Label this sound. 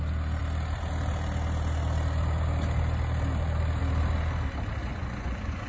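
tractor engine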